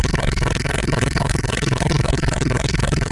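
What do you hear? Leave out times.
Steady low electrical buzz with many overtones, unchanging throughout.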